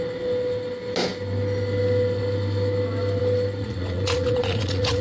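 A hen's egg being cracked over a plate of spiced chicken: one sharp tap about a second in, then a few small clicks near the end as the shell is broken open. A steady hum runs underneath.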